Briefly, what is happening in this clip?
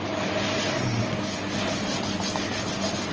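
Yellow coloured pencil shading on paper: quick back-and-forth rubbing strokes, heard over a steady low electrical hum.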